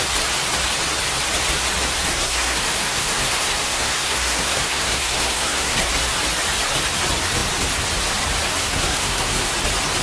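A steady, even hiss with no separate events standing out of it.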